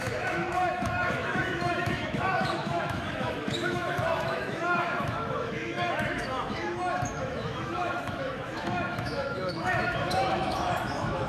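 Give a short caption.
Live basketball play echoing in a gymnasium: a ball bouncing on the hardwood floor, sneakers squeaking, and players' and spectators' voices.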